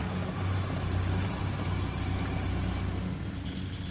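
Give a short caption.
Engine of a tracked rice carrier loaded with sacks, running steadily as it drives away.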